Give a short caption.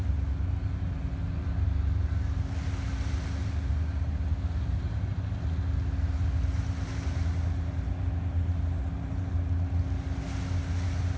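Distant tugboat's diesel engine droning steadily across the water, with a constant low hum.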